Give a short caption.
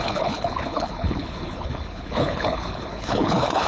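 Pond water churning and splashing at a pipe outlet, with many sharp splashes of fish leaping and falling back into the water.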